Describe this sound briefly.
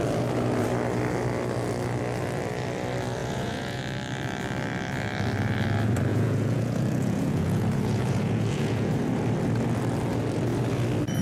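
Honda Grom mini-bike engines (125 cc air-cooled singles) running.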